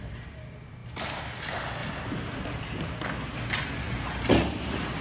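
Sharp thuds in a large hall: a couple of light knocks, then two loud thuds about three-quarters of a second apart near the end, over steady background noise that grows louder about a second in.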